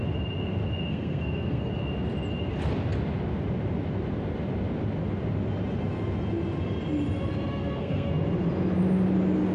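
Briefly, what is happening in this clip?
Madrid Metro train pulling into an underground station.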